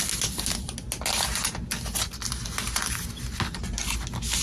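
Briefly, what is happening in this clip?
Packaging being handled by hand: irregular crinkling and tearing, in uneven clusters of crackles.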